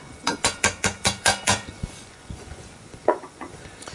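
Light taps of a soft hammer on a trumpet's brass valve casing: a quick run of about eight taps, then a softer knock near the end. The tapping is meant to loosen calcium deposits or rust that hold a stuck valve cap.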